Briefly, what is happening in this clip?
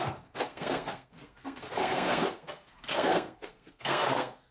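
Notched steel trowel scraping tile adhesive across a concrete floor and combing it into ridges, in a quick, uneven series of rough scraping strokes.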